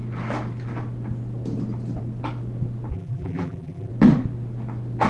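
Hot Wheels die-cast toy cars clicking and clattering as they are set onto the decks of a plastic car-transporter truck, with a sharper knock about four seconds in.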